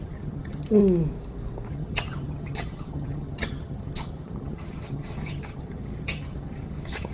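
Biting and chewing crispy lemon pepper chicken wings: small crunches and wet mouth clicks scattered throughout. About half a second in comes one short vocal hum that falls in pitch.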